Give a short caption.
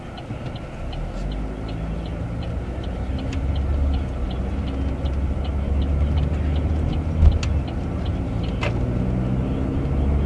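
Car cabin noise from inside a moving car, with a steady low road and engine rumble.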